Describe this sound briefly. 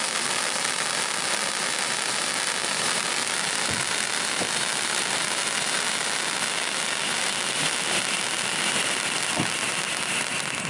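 Handheld fountain firework burning.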